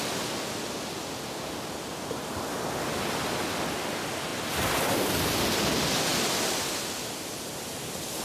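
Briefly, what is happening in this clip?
Ocean surf breaking on a beach.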